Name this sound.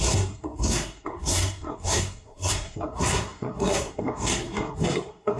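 woodworking hand tool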